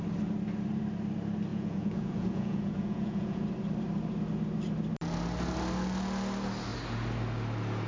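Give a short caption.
Car engine running steadily.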